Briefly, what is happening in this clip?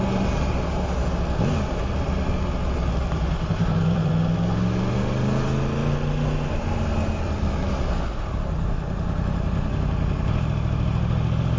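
Yamaha MT-10 crossplane inline-four with an Akrapovic exhaust, ridden at low speed.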